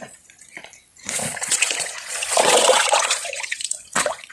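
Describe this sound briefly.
Muddy pond water sloshing and splashing in irregular bursts as a person wades through it and scoops and slaps wet mud onto a mud dike by hand.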